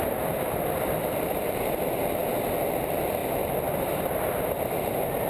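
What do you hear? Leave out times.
Steady rush of wind over the camera microphone of a tandem paraglider in flight, a loud, even noise without any engine tone.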